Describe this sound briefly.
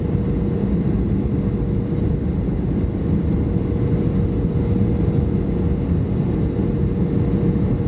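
Steady in-cabin noise of a Boeing 737-500 on final approach: the drone of its CFM56-3 turbofan engines and rushing airflow, with a steady hum running through it.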